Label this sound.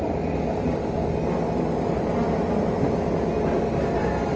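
bus engine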